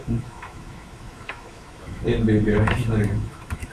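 A man's low, drawn-out voice sound of about a second, midway, with a few sharp keyboard clicks near the end as code is being edited.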